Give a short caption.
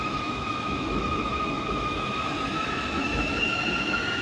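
Metro train passing through the station: a rumble of wheels on rail with a high whine in two pitches.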